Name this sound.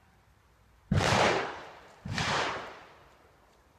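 ramrod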